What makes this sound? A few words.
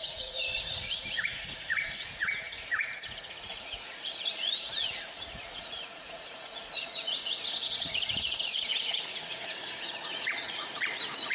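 songbird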